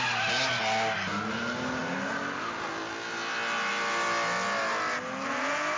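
Drift cars' engines revving hard, their pitch climbing and dropping as the cars slide sideways, over continuous tyre squeal and skidding. Midway one engine holds high revs steadily for a couple of seconds.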